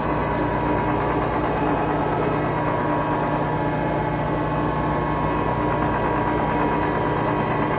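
Sanford Model MG surface grinder running with a steady motor hum while its grinding wheel is dressed with a single-point diamond. A faint high hiss comes for a second or so near the start and again near the end.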